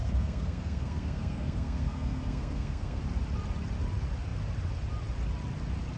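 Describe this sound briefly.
Riverside ambience.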